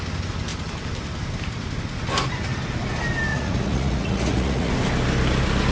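Small mini truck's engine running steadily close by, growing louder about three and a half seconds in, with a single knock about halfway through.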